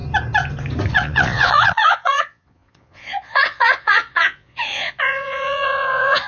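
Giggling laughter, then after a short silence a run of short high-pitched cries and one long, steady wailing cry lasting about a second.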